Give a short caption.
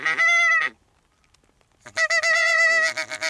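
Greylag geese honking.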